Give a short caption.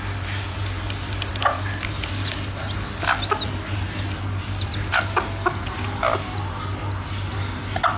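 Mother hen clucking in short calls while her chicks peep.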